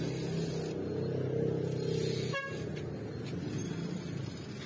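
Road traffic: a motor vehicle's engine running close by as a steady low drone that fades after about four seconds, with a short sharp click about two and a half seconds in.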